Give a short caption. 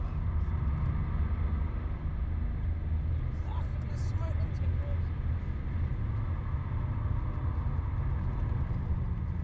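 Inside the cabin of a BMW 530d at speed on a race track: the straight-six turbodiesel engine drones loudly under load, mixed with road and tyre noise. Its pitch climbs a few times as the car accelerates.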